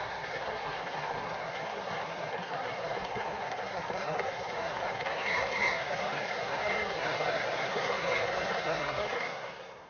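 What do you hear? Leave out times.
A ČSD class T 435 'Hektor' diesel locomotive hauling a short goods train, its diesel engine running under load and its wheels rolling on the track. The sound grows steadily louder as it approaches.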